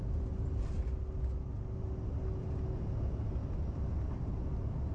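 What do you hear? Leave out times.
Cabin noise of a CRJ-550 regional jet on its takeoff roll: a loud, steady rumble from the engines at takeoff power, with knocks from the wheels on the runway.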